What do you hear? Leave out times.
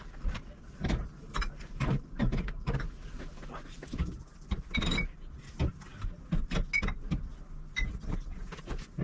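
Bottles, jars and boxes being handled and set down on wire pantry shelving: irregular clinks and knocks.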